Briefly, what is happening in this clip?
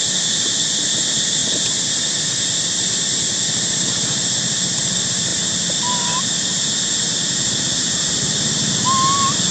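Steady high-pitched drone of forest insects, with a few short hooting calls over it, one here and there.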